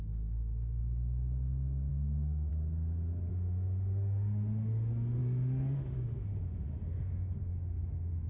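Car engine heard from inside the cabin, pulling away with its pitch rising steadily for about six seconds, then dropping suddenly and running on steady as the car cruises.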